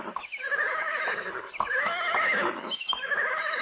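Horse whinnying several times in a row, each whinny about a second long with a quavering, trembling pitch.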